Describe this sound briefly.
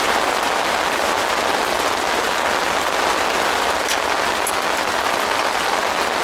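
Steady rain falling on the fabric roof of a tent shelter, heard from underneath it: a dense, even hiss that does not let up.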